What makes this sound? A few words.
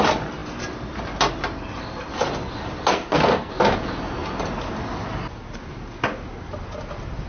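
air conditioner panel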